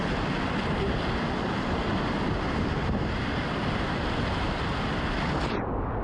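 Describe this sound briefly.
Loud, steady rush of big-volume whitewater rapids heard from right at the water in a kayak.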